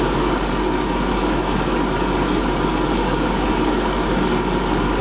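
A freezer running, really loud, with a steady hum. From about half a second in, a fine, high crackling joins it as supercooled water freezes rapidly into thin sheets of ice. The uploader links the crackling to fast dendritic ice-crystal growth.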